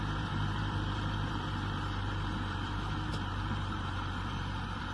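Kubota M6040SU tractor's diesel engine running steadily under load as it pulls a disc plough through wet, muddy soil.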